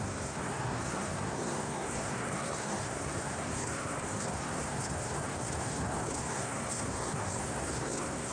Bonneval-sur-Arc, France - Torrent in the Alps
Mountain Alps summe locusts and air and torrent Arc.
by F Fayard - PostProdChahut
Tascam DR44
France métropolitaine, France, August 2016